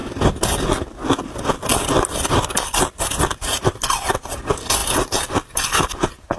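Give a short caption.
Shaved ice being chewed close to the microphone: a fast, continuous run of crisp crunches, with a metal spoon scraping and scooping through the ice in a steel pot.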